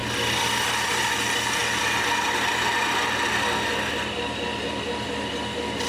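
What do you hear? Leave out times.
Wood lathe spinning a thin lacewood spindle while a hand-held turning tool cuts it: a steady scraping hiss of the cut over the lathe motor's hum, broken by many brief pauses as the tool comes off the wood.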